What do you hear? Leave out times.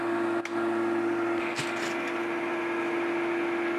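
Electric motor and hydraulic pump of a scrap-tin baling press running with a steady hum.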